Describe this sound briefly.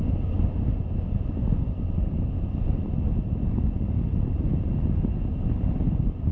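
Motorcycle being ridden at about 60 km/h: steady engine and road drone with wind buffeting the microphone.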